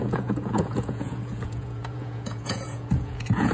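Cardboard box and loose kit parts (rubber fuel hose, cables) rustling and knocking as they are lifted out and the box flap is moved, with a few sharper knocks near the end over a steady low hum.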